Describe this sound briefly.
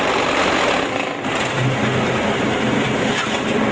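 QT4-26 automatic concrete block making machine running: a loud, dense, steady mechanical noise from its electric motors and vibrating mould, with a faint steady hum.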